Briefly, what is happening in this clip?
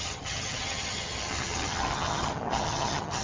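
Aerosol spray can hissing as it is sprayed onto the engine in long bursts broken by brief pauses.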